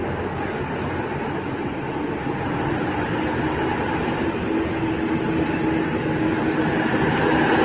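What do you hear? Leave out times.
Ural military trucks in a convoy driving past close by, with a steady engine and tyre rumble.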